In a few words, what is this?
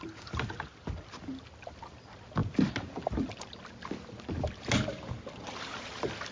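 trolling motor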